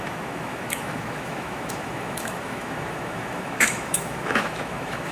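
Close-miked eating sounds: a few faint clicks, then a sharp bite into a piece of mushroom about three and a half seconds in, followed by soft wet chewing noises over a steady background hiss.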